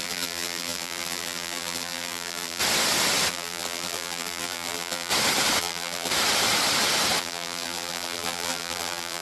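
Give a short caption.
Mountain creek rushing steadily over rocks and small cascades.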